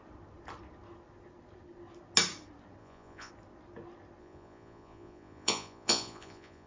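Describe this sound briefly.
Metal serving utensils clinking against a glass bowl and a plate as noodle salad is served out: about eight sharp clinks.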